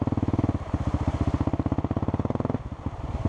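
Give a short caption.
Honda CRF450X single-cylinder four-stroke dirt bike engine running on the throttle.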